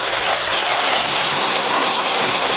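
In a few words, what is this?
model train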